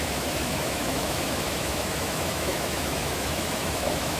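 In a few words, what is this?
water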